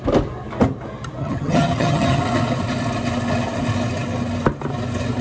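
A few knocks, then an electric blender's motor starts about one and a half seconds in and runs steadily with a humming whine.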